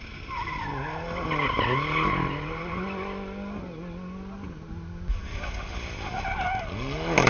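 Rally car engine approaching hard, its pitch rising on each gear and dropping sharply under braking. It is loudest near the end, with a few sharp exhaust cracks as it slows into the hairpin.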